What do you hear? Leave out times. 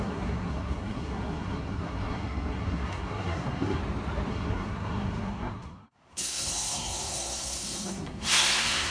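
Electric local train running, heard from inside the car: a steady low rumble with a steady hum.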